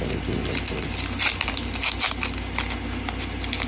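Foil wrapper of a Pokémon booster pack crinkling and tearing open in a few short rips, the loudest a little over two seconds in.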